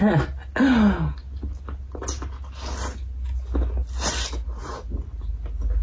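Close-up chewing of boiled, seasoned corn on the cob: wet crunches and mouth clicks from biting into the kernels, starting about two seconds in.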